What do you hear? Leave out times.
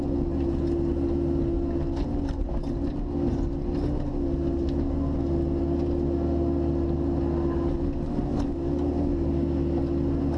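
Bobcat E50 mini excavator's diesel engine and hydraulics running steadily under load while the ripper tooth and thumb tear a stump and roots out of the ground.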